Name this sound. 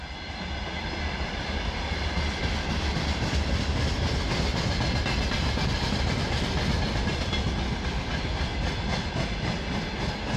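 freight train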